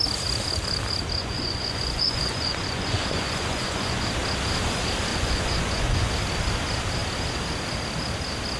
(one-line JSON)
{"title": "Maribor, Piramida - meadow, crickets, wind", "date": "2012-05-27 12:45:00", "description": "crickets and wind in trees on Piramida hill", "latitude": "46.57", "longitude": "15.65", "altitude": "364", "timezone": "Europe/Ljubljana"}